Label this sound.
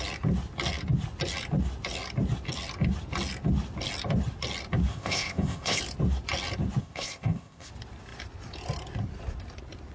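ratchet wrench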